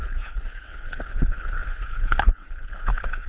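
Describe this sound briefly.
Mountain bike descending a trail at speed: wind buffeting the microphone and tyres rolling over dirt, with the chain and frame rattling and sharp knocks over bumps.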